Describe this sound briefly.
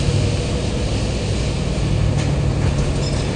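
Ferry's engines running with a steady low drone, heard from inside the cabin while the boat runs into heavy wind and waves.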